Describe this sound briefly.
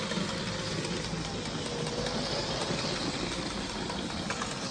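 LEGO City 60198 Cargo Train's battery-powered motor running, the train's wheels rolling around plastic track.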